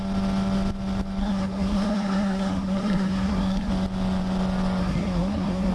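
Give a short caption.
Sport motorcycle engine running at a steady cruising speed, with wind noise.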